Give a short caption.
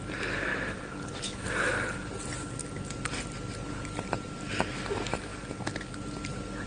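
Small dog chewing and licking at sticky toffee: scattered faint mouth clicks and smacks.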